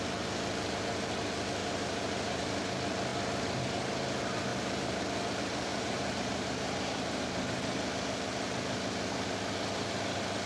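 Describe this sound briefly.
WY-3A automatic mattress border tape sewing machine running steadily: its chain-stitch sewing head and tape feed motor make a continuous, even mechanical noise with no pauses or changes in speed.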